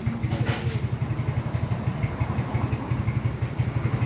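An engine idling: a steady low rumble with rapid, even pulses.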